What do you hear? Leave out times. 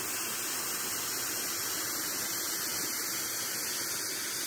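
LYR Class 23 0-6-0 saddle-tank steam locomotive blowing off steam through its safety valves.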